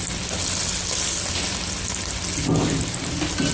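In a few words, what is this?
frying fish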